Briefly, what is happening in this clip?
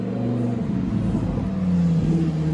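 Lamborghini Huracán's naturally aspirated V10 driving past at low speed under light acceleration.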